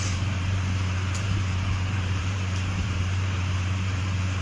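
Steady electric fan hum: a low mains drone under a broad hiss of moving air, with a few faint light ticks.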